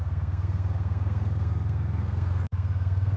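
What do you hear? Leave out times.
Side-by-side UTV engine running steadily under way, a low, even hum.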